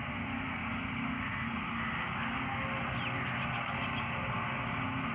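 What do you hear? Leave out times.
Distant diesel engine of an excavator running steadily as it loads a tractor trolley, with a few sharp knocks scattered through.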